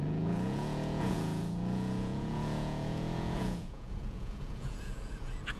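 Mercedes-AMG C63 S twin-turbo V8, fitted with downpipes and a tune, heard from inside the cabin under hard acceleration: the revs climb, a quick gearshift dips them a bit under one and a half seconds in, they climb again, then the throttle closes about three and a half seconds in and the engine note falls away.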